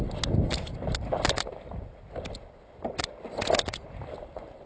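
Running footsteps crunching on gravel and rubble, with gear rattling, over a low rumble of movement in the first second.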